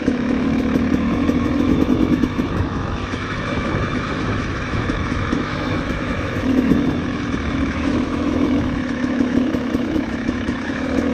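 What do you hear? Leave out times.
Enduro motorcycle engine running under changing throttle, its pitch rising and falling as the bike is ridden.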